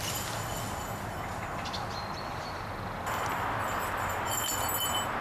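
Small metal falconry bells on a goshawk jingling on and off as the bird moves on the falconer's fist, over a steady rustling hiss of woodland air and leaf litter. The jingling comes in the second half, with a sharp clink near the end.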